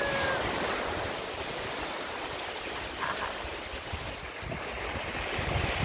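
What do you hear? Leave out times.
Small waves breaking and washing in over a shallow sandy beach on the incoming tide.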